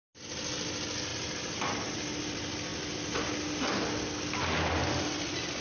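A wooden door's metal latch clicking as the door is unlocked and opened: a few sharp clicks, then a louder knock about four and a half seconds in, over a steady hiss.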